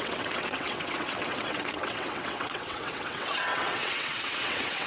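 Quail pieces frying in a large iron kadai, a steady sizzle that grows louder and hissier about three and a half seconds in as the chilli-coated meat is stirred with a long metal ladle.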